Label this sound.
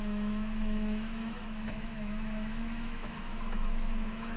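wheel loader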